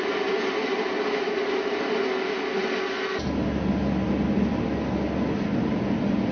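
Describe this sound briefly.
Belt grinder running with a steel knife blade ground against the belt, a steady grinding noise. It cuts to a low hum.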